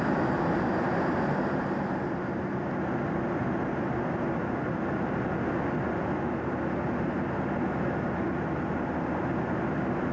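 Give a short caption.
Jet airliner cabin noise in flight: a loud, steady rush of air and engine noise with a low hum.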